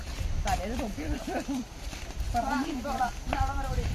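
Soft, indistinct voices of people talking while they walk, with footsteps on a dirt path and a steady low rumble underneath.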